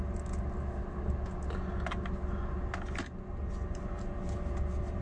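A few sharp plastic clicks and taps as small wireless-microphone units and their charging case are handled, two clicks close together about two and a half seconds in, over a steady low hum.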